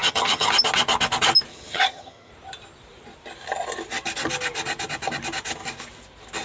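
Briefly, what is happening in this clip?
Sandpaper rubbing over the small metal body shell of a die-cast model car in rapid scratchy strokes, sanding off the old worn paint and rust.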